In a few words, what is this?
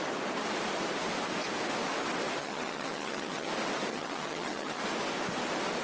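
background hiss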